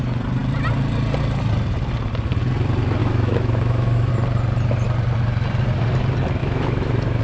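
ATV engine running steadily under throttle, a low even engine note with faint rattles over it.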